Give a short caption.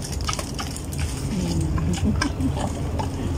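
Wild boars feeding on the forest floor: faint, scattered crunching and chewing with crackles from the leaf litter as they root for food.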